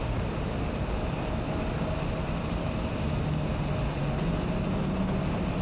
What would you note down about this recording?
Construction Yard, Machine rumbling noise, Cicada, 공사장, 굴삭기, 매미